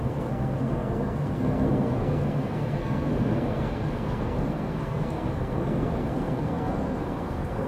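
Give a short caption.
Continuous deep rushing noise from a sleep white-noise track, weighted toward the low end with little hiss.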